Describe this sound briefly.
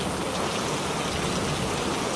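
Steady rain falling: an even, dense hiss of many drops that does not let up.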